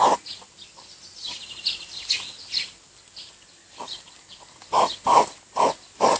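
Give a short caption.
Hedgehogs chewing food from a plastic dish.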